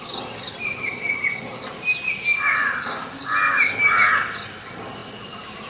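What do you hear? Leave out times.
Banded bay cuckoo singing: groups of three or four loud whistled notes, repeated several times. Insects chirp throughout in quick pulses.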